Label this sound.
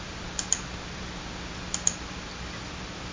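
computer mouse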